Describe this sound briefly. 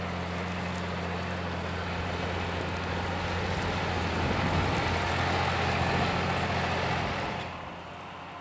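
Massey Ferguson 6499 tractor's diesel engine running steadily under load while pulling a plough. It grows gradually louder as the tractor draws closer.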